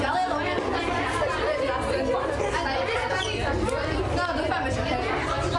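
Several voices chattering and talking over one another, with a steady low hum underneath.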